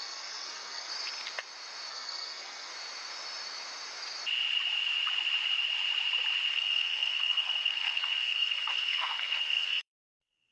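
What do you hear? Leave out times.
Rainforest insects chirring.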